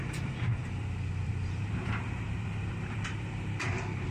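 Heavy diesel engine running steadily at an even pitch, with a few short knocks over it.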